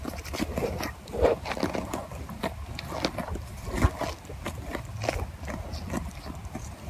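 Cattle grazing, tearing off and chewing grass in a run of irregular crunching snips.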